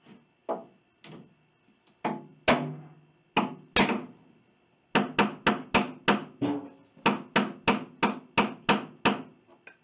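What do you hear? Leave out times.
Hammer blows on wood.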